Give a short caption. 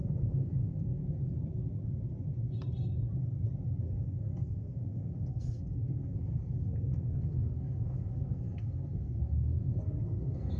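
Car driving slowly, with a steady low engine and road rumble heard from inside the cabin.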